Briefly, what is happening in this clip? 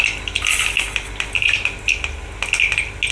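Cashew nuts frying in hot ghee in a kadai: a steady run of small irregular crackles and pops over a light sizzle.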